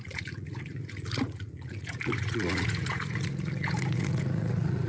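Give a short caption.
Water splashing and crackling as live fish thrash in a crowded net and are scooped out with a hand dip net, with brief low voices now and then.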